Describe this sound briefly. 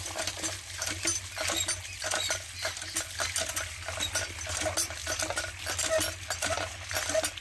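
Hand pump (nalka) being worked by its lever handle: repeated metal clanks and short squeaks in a steady pumping rhythm.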